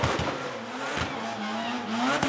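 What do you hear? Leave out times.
Twin-turbo four-rotor rotary engine in a Nissan Silvia S15 race car, revved up and down again and again as it drifts, with sharp cracks between the revs and tyre squeal.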